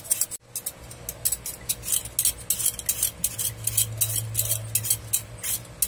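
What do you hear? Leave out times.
Kitchen prep sounds. First, hands mix chicken pieces in a stainless-steel bowl, with scattered soft clicks.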